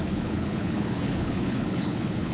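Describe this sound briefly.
Truck engine and tyre noise heard inside the cab while driving along a highway: a steady low drone with no breaks.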